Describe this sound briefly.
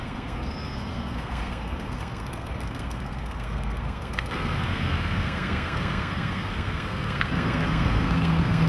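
Steady outdoor road-traffic noise.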